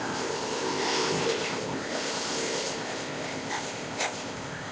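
Two monster truck engines running and revving as the trucks drive across the dirt arena floor, the engine pitch shifting up and down over a constant din, heard through the echo of a large indoor stadium.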